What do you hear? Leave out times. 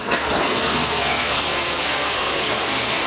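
Carpet-cleaning extraction wand working carpet under hot-water-extraction vacuum.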